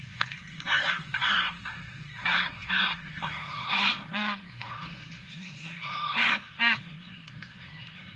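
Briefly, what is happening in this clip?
Domestic white geese honking: many short honks, some single and some in quick runs, at irregular intervals.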